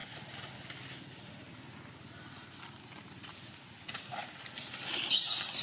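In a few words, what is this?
dry leaves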